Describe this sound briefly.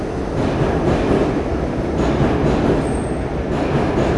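R62A subway train pulling out of the station and running along the track, its wheels knocking over rail joints now and then.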